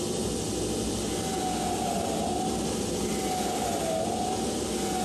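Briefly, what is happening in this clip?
Belt grinder running while a tamarisk wood hatchet handle is sanded against the belt.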